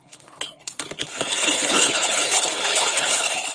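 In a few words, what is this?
food processor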